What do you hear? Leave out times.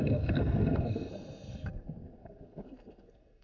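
Scuba diver breathing underwater through a regulator.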